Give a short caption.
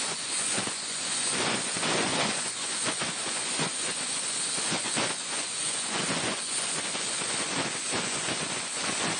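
Gas brazing torch flame hissing steadily as it heats a steel sugar-cane shredder hammer to braze TufCote hardfacing onto its edges.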